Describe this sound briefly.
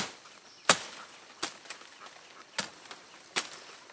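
Foliage rustling and stems and twigs snapping as a person picks from a dense thicket of shrubs and vines by hand: a dozen or so sharp snaps spread through.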